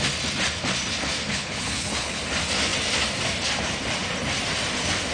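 Freight train of covered hopper cars rolling past with a steady rumble, its wheels clacking over the rail joints.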